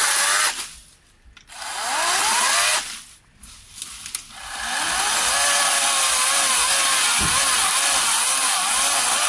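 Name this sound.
chainsaw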